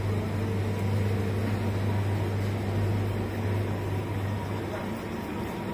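Steady low hum of a supermarket's open refrigerated display cases and air conditioning.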